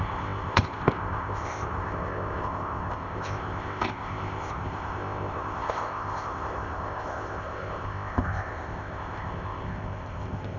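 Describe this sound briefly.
Steady street and traffic noise, with scattered sharp clicks and knocks from car parts and tools being handled in an engine bay during an air-intake swap.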